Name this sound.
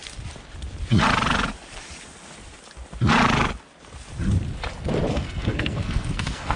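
horse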